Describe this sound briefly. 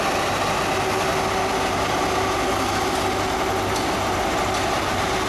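Grand Central HST's class 43 diesel power car running under power: a loud, steady engine note with a held tone over it as the train moves through the station.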